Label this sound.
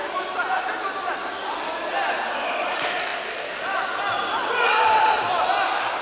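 shouting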